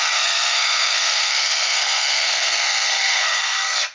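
Cordless split-end hair trimmer's small electric motor running with a steady whine as a strand of hair is fed through it, switching off at the very end.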